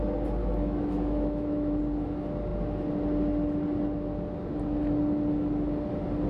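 An electric workshop machine running steadily: a constant hum with a fainter higher hum above it, over an even rushing noise.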